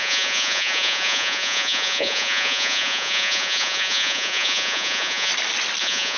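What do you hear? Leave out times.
Steady patter of rain, a hiss full of small crackly drop ticks.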